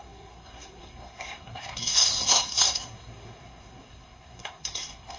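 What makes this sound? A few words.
toy train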